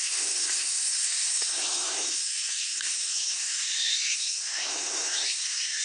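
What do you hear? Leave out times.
Dense summer insect chorus.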